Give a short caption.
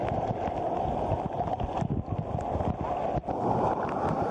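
Sea surf churning around a camera held at the waterline, waves breaking and washing over it: a continuous muffled rushing and gurgling of water.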